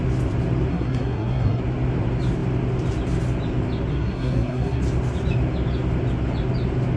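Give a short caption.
Young chicks peeping: short, high cheeps scattered throughout, over a steady low electrical hum.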